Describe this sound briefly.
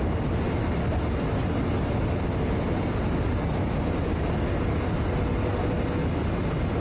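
Steady roar of airflow and engines heard inside the cabin of a Boeing 747-400 airliner, even and unbroken, with a faint hum that comes and goes.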